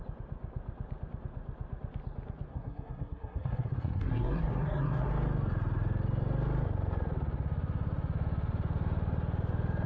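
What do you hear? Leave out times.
Royal Enfield GT650's parallel-twin engine running at low revs with an even beat.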